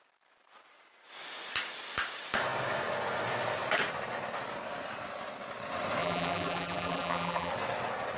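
Handheld butane torch: gas starts hissing, three sharp igniter clicks come in quick succession, then the flame burns with a steady hiss. There is another click a little later, and the hiss turns slightly louder about two-thirds of the way in.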